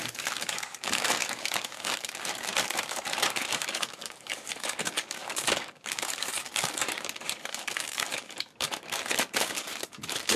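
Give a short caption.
Clear plastic bag crinkling and rustling continuously as a plastic model-kit sprue is slid out of it by hand, with a couple of brief pauses.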